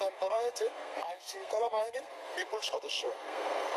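Voices speaking over a steady haze of outdoor street noise, which fills the last second or so more evenly.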